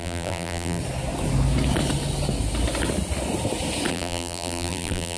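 Small scooter wheels rolling on a concrete sidewalk: a steady low rumble with a sharp click about once a second as the wheels cross the slab joints.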